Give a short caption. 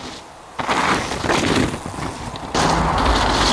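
Downhill mountain bike ridden fast past on a loose, rocky dirt trail: tyres rolling and scrabbling over grit and stones, with rattling from the bike.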